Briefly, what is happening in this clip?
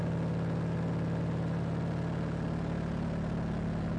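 Cabin drone of a Scottish Aviation Twin Pioneer's two radial piston engines and propellers in steady flight: a loud, even hum with a strong low tone that does not change.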